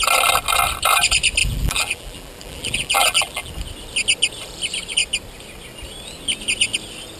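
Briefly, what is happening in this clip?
Small finches at a seed feeder, common redpolls among them, calling in several bouts of quick, rapid chattering. A few dull thumps fall between the bouts.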